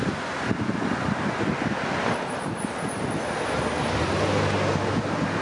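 Passenger cars passing close on a street, with tyre and engine noise swelling as a sedan goes by about three and a half seconds in and another car comes up behind it. Wind buffets the microphone.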